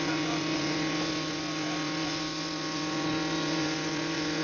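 Portable fire pump engine running steadily under load, driving water through the attack hoses, with a steady hiss over its even note.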